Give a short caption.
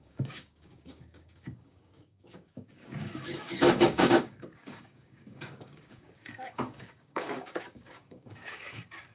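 Irregular scraping and rubbing on timber, broken by knocks.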